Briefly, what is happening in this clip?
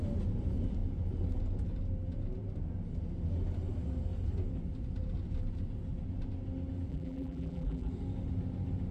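Sany 305 excavator's diesel engine running steadily under working load.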